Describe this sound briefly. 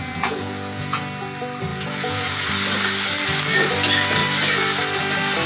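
Sliced onions, whole spices and garlic-ginger paste sizzling in hot oil in a metal wok, stirred with a metal spatula.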